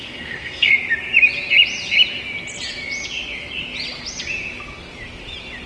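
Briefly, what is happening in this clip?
Birdsong: many small birds chirping and twittering in quick, high calls, swelling in louder flurries a few times, over a faint steady low hum.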